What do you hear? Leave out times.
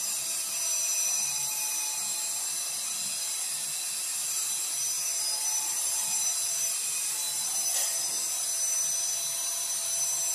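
Electric drill spinning a drain-snake cable inside a sink drain pipe, running steadily with a motor whine.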